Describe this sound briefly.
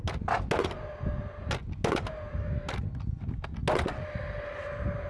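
Paslode XP cordless framing nailer firing nails into overhead lumber.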